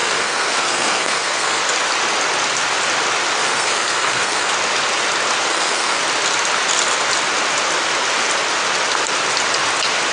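Light rain falling on a river's surface: a faint, steady hiss with a few small ticks scattered through it.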